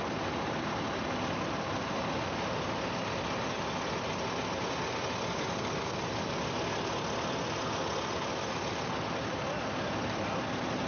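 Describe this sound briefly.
Fire apparatus diesel engines running steadily.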